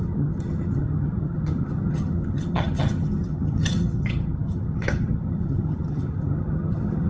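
Paper sticker packs and sheets handled on a table: soft rustling, with a few crisp paper snaps and crinkles between about two and a half and four and a half seconds in, over a steady low hum.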